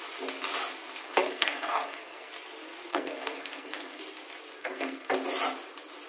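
Wooden spatula stirring and tossing cooked fried rice in a steel kadai, with irregular scrapes and light knocks against the pan.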